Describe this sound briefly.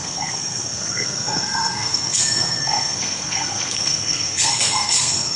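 Forest insects, crickets or cicadas, giving one steady high-pitched drone, with faint short bird-like chirps and a few soft sharp clicks now and then.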